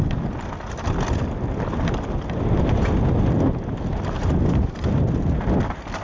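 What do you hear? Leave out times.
Wind buffeting the microphone and the rumble of a downhill mountain bike's tyres on a rough dirt trail, rising and falling in surges, with short rattles and knocks from the bike over rocks and bumps.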